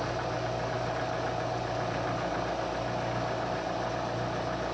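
Vertical milling machine running steadily, its motor and spindle giving an even hum with a steady vibration.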